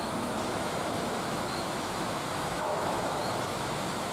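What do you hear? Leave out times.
Outdoor ambience: a steady hiss.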